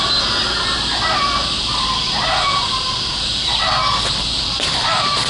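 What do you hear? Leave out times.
A steady high-pitched insect chorus runs throughout.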